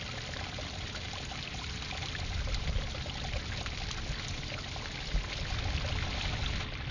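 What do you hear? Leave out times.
Stream water running and trickling: a steady rushing hiss that starts suddenly.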